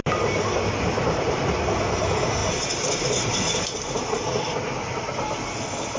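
Metal lathe running and turning the steel end of a truck drive shaft, with a steady mechanical rattle. The sound cuts out for an instant twice.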